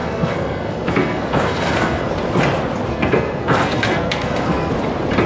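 Windmill mechanism recorded up close, working with irregular knocks and clicks, roughly two a second, over a steady rushing noise.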